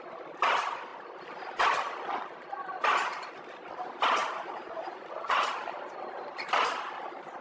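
Pillow packaging machine (horizontal flow wrapper) running, with a sharp clack a little over once a second, about eight in a row, each with a short ringing tail, over a steady lower machine noise: the regular beat of the wrapping cycle, one stroke per packed bun.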